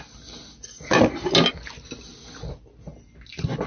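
Short clatters of tableware being handled on a table: two close together about a second in and a smaller cluster near the end.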